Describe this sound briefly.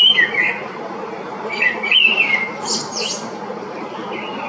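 Birds chirping in short bursts of quick calls.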